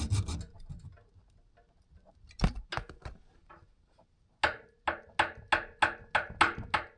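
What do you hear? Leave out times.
Hacksaw cutting through small-bore copper heating pipe just below a radiator valve, in several bouts of back-and-forth strokes.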